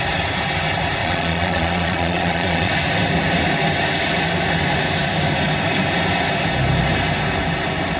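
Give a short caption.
Car cabin noise from a slowly driving car.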